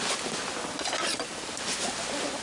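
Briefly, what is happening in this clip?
Scattered light clinks and clicks of small metal cookware being handled at a camp stove, with soft rustling of dry leaves as she moves.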